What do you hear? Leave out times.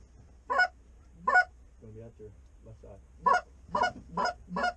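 Geese honking and clucking in a quick run of short calls.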